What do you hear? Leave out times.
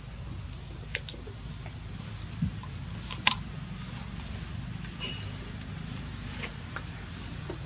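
Steady high-pitched insect chorus, with a few soft clicks and rustles of dry leaves.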